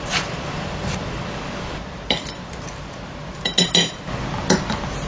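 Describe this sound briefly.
Kitchen clatter at an enamelware bowl.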